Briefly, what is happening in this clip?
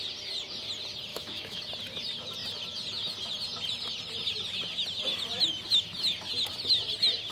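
A brood of ducklings peeping continuously: a dense chorus of short, high, downward-sliding peeps.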